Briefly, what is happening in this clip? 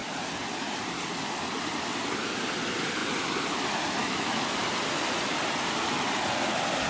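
A river rushing over shallow, rocky rapids.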